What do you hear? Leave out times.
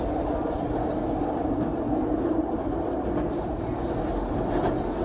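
Chicago 'L' Green Line train running at speed on elevated track: a steady rumble of wheels on the rails.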